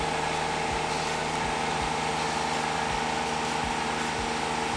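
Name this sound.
skid steer engine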